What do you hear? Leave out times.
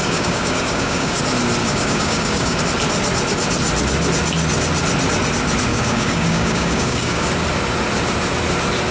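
Wax crayon rubbed back and forth on paper to fill in an area with colour: a faint, steady scratching.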